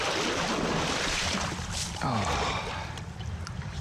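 Water splashing for about two seconds as a brown trout thrashes in a landing net at the stream's surface, then settling to quieter water movement.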